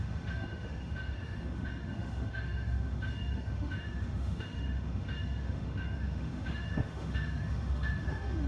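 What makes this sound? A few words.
crossing bell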